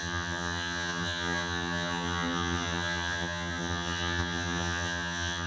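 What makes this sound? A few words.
motocross bikes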